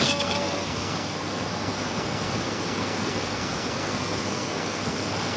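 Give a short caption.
Heavy surf breaking and washing up the beach, a steady roar of water.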